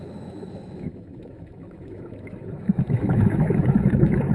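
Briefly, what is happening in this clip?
Scuba regulator breathing underwater in slow cycles.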